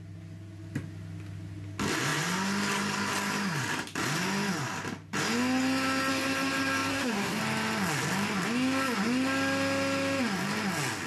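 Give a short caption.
Electric blender chopping raw cauliflower into rice-sized bits, run in pulses: the motor spins up, dips and spins up again several times.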